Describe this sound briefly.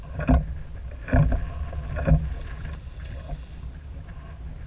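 Chop slapping against the hull of a drifting pontoon boat.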